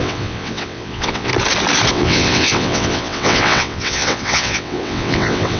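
Brown paper lunch bag crinkling and rustling in several irregular bursts as a hand opens it and rummages inside.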